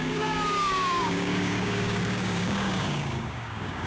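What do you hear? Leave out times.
Monster truck engine running hard as the truck accelerates across the field and jumps over a row of cars.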